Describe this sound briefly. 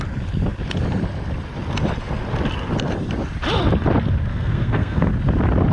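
Wind rushing over the microphone as a mountain bike descends a dirt trail at speed, with the tyres running over dirt and the bike rattling in short, irregular clicks.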